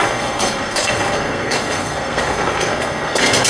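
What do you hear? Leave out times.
Pots, pans and utensils clinking and clattering on a stovetop: a string of sharp clinks.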